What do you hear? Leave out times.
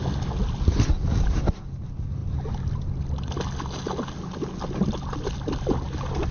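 Water slapping and splashing around a small boat as a hooked snook thrashes at the surface, over a steady low rumble of wind on the microphone.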